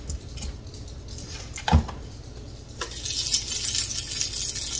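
Scalloped potatoes starting to sizzle on the hot plate of a waffle maker about three seconds in, a steady hiss that keeps on. Before that, quiet handling with a single sharp knock a little before the halfway point.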